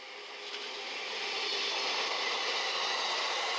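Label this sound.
train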